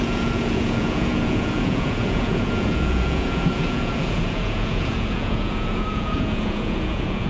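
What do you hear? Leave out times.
Electric rack-railway railcar of the Drachenfelsbahn running: a steady rumble with a whine from the drive.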